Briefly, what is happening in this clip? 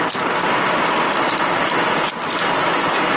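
Steady road noise of a moving car heard from inside the cabin: tyre and wind noise.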